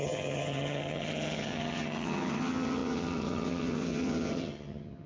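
2019 Chevrolet Camaro SS's 6.2-litre V8, fitted with 1 7/8-inch Texas Speed long-tube headers, catless, with the MPP rear muffler, accelerating hard away down the road: a loud exhaust note rising steadily in pitch, dipping and climbing again about two and a half seconds in, then falling away sharply near the end.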